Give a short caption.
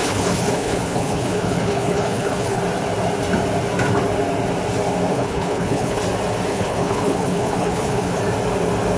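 Stir-frying in a wok over a commercial high-power gas wok burner.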